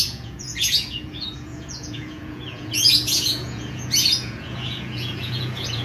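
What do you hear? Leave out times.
Oriental magpie-robin (kacer) singing in full voice: a long, lively run of sharp, high chirps and whistles.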